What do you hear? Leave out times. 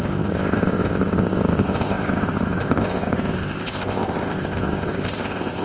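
Chainsaw running steadily, revved up and back down repeatedly.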